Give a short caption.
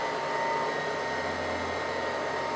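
Restored early-1940s Royal Model 131 vacuum cleaner running steadily, its motor making a constant high whine over the rush of air.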